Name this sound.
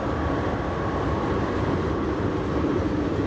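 freight train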